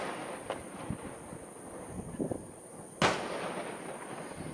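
Aerial firework shells bursting overhead: the dying echo of one burst, a few smaller thuds, then one loud sharp boom about three seconds in with a long echoing tail.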